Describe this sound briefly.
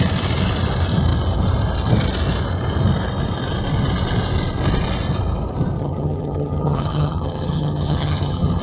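A car driving, with steady engine and road noise throughout.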